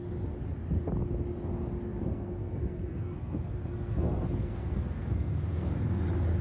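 Traffic on a busy city street, cars driving by with a low rumble that swells near the end, over wind buffeting the phone's microphone. A steady hum runs underneath.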